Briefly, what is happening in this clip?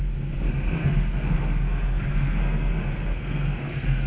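Small waves breaking and washing up a sandy beach, with wind rumbling on the microphone.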